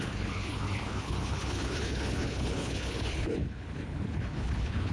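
Heavy diesel truck engine running steadily with a low, even hum.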